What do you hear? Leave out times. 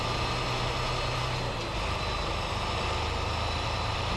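Semi-truck cab interior while driving on snow-covered roads: a steady engine drone with road noise.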